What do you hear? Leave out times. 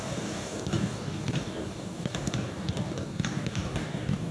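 Footballs being kicked and passed on artificial turf in a large indoor hall: several sharp thuds at irregular intervals over a steady low background.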